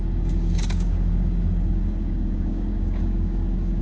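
Safari jeep's engine idling with a steady low rumble, heard from inside the vehicle. A short high-pitched sound cuts in just under a second in.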